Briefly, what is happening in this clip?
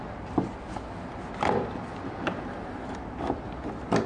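Plastic air-box housing of a 2013 Mazda 3 knocking and clacking as it is tugged and rocked upward to pull its push tabs out of their rubber grommets.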